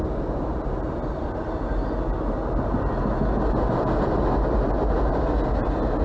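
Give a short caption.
A long freight train of autorack cars rolling steadily past: steel wheels rumbling on the rails, the noise swelling and easing as the cars go by.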